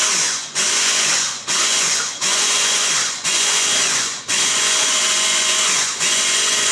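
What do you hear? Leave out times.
Electric hand mixer running, its beaters whipping egg whites and oil into a froth.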